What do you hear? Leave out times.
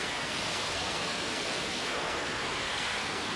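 Loud freefall wind rushing over the camera microphone during a tandem skydive.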